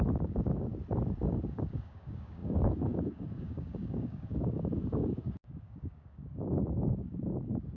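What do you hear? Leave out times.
Wind buffeting the microphone in irregular gusts.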